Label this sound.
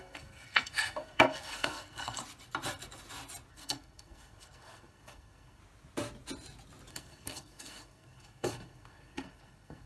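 handling noise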